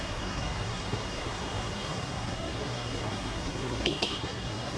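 Busy street ambience: a steady rumble of road traffic, with a brief high-pitched sound about four seconds in.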